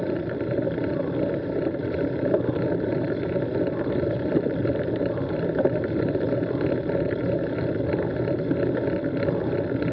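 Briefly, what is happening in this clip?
Mountain bike climbing slowly on a gravel track: a steady low rumble of tyres on gravel.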